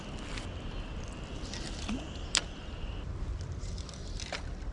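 Steady rushing noise of a fast-flowing, flooded river, with a few light clicks over it.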